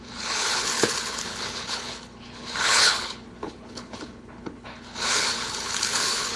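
Cardboard box of Minute white rice being torn and pried open by hand, tearing and crinkling in three bursts, the loudest about three seconds in.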